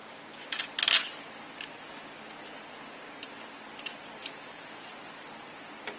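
Small metallic clicks and clinks as bolts and a shift solenoid are handled and fitted onto an automatic transmission's metal valve body. A short burst of clatter comes about half a second in, followed by a few light single ticks.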